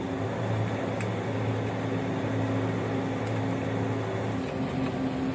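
A vehicle engine running at a steady idle, an even low hum, with a couple of faint clicks.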